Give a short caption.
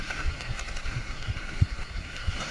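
Kuberg Ranger electric dirt bike ridden fast over rough forest singletrack: constant wind buffeting and knocks and rattles as it bumps along the trail, with a thin steady whine from the electric drivetrain.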